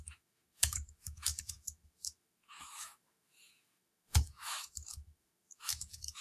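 Computer keyboard being typed on: quick runs of key clicks, each with a soft thud, about half a second in and again near the end. One louder single key strike comes a little past halfway, and a couple of soft hissy noises fall between the runs.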